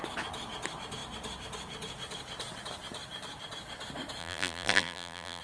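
Steady hiss of steam escaping from a small live-steam fire-tube boiler, with a few sharp clicks, the loudest about five seconds in.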